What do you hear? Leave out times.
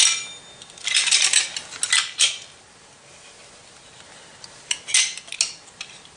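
Small metallic clicks and clinks of a screwdriver and tiny screws on a hard drive's metal parts as its platter clamp is unscrewed and the pieces are handled. The clicks come in scattered bursts.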